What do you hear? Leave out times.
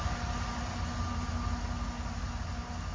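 GE ET44AH diesel-electric locomotive at the rear of a coal train moving away: a low engine rumble with a steady whine, fading steadily as it recedes.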